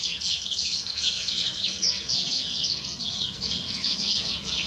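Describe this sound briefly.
Grey squirrel gnawing on a bone.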